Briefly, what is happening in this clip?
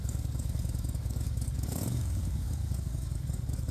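Harley-Davidson Road King Screaming Eagle V-twin idling steadily through Tailgunner Gunship slip-on exhaust. One short knock comes late on.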